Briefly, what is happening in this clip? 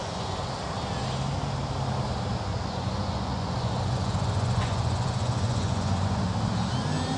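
E-flite UMX Yak 54 micro RC plane's electric motor and propeller whining overhead, the pitch rising and falling as the throttle changes.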